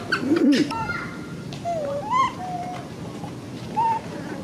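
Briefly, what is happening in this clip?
Short squeaky animal calls.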